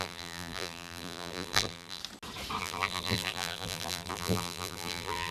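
German Shepherd panting close up, a quick run of short breaths, from about two and a half seconds in. Birds chirp in the background.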